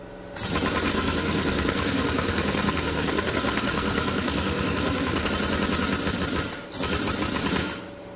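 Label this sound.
impact wrench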